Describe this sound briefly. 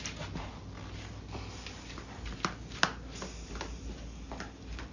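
Cockles cooking in their shells on a charcoal grill: a faint sizzle with four sharp pops or crackles.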